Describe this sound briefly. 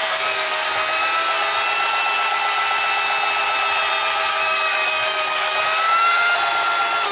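Oregon CS1500 electric chainsaw on a long homemade bar cutting into a wooden stump, its chain's rakers ground off.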